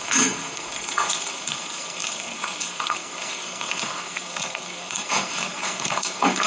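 Pigeon pecking at a crumbly mineral pick stone: irregular faint clicks and scrapes of the beak on the block, with one sharper click a fraction of a second in.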